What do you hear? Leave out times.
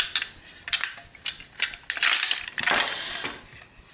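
Metal clinks, rattles and knocks of an aluminium bar clamp being handled, its jaw moved along the bar and a plywood strip fitted into the hollow aluminium bar.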